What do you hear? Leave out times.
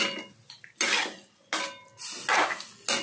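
Water hits the hot oil and spices in a kadhai of potatoes and sizzles loudly at once.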